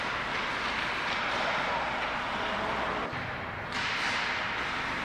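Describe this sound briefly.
Ice hockey play right at the goal: a steady scrape of skates on the ice, with a few sharp stick or puck clacks and indistinct players' voices.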